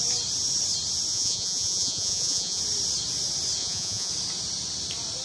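Loud insect chorus: a steady high-pitched buzz that swells and dips about twice a second.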